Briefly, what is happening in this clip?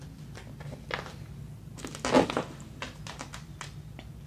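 A cat's claws scratching and catching on a chair's woven fabric upholstery.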